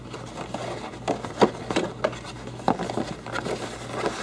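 Stiff posterboard being handled and folded up into a box shape: scattered light taps and rustles of the card.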